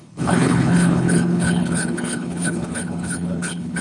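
Motorcycle cylinder-head valve being lapped into its seat with grinding compound: a rasping grind of valve face against seat repeating about three times a second over a steady hum, starting about half a second in.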